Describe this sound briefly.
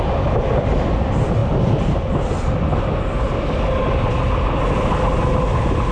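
ÖBB class 4024 Talent electric multiple unit running along the track, heard from the driver's cab: a steady rumble of wheels on rail.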